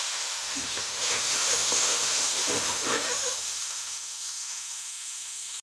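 Ground onion paste frying in hot oil in an aluminium pot: a steady sizzle that slowly grows quieter.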